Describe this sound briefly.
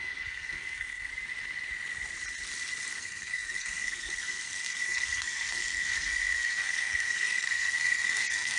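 Fish frying in a metal pan over a wood fire.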